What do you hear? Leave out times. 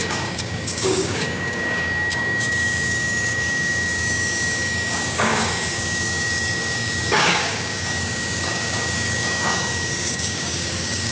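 CNC laser cutting machine cutting steel sheet: a steady high whine over a hiss, with a few sharp clicks along the way.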